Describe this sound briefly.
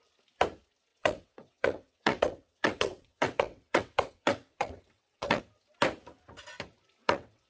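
Machetes chopping into green bamboo poles.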